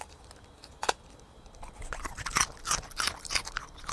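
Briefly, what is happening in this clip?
A corgi chewing a piece of raw white radish: irregular crisp crunches.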